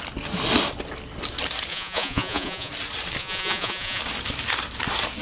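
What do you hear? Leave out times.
Close-up eating sounds of shawarma: biting and chewing, mixed with the aluminium foil wrappers crinkling as they are held and turned in the hands.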